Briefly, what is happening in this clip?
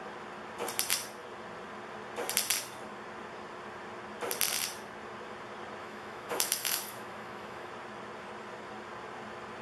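Wire-feed (MIG) welder laying a series of short tack welds.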